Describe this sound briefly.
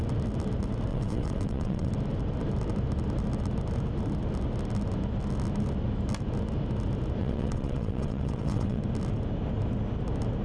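Steady loud rumble inside the cabin of an E5 series Shinkansen running at speed, the running noise of the train heard from a passenger seat.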